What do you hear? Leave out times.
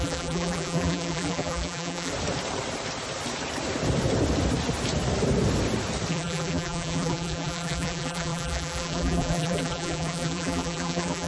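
Thunderstorm ambience: steady heavy rain with low rolls of thunder swelling and fading several times.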